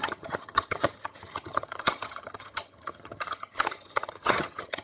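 Diecast toy car's plastic blister pack being pulled apart by hand from its cardboard backing card: irregular crinkling and crackling of the clear plastic, sharpest right at the start.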